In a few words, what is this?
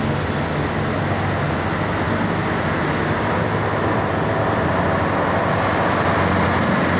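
truck engine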